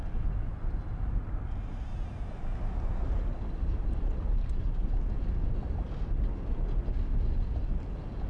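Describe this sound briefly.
Steady low rumble of a motorboat under way, with wind buffeting the microphone.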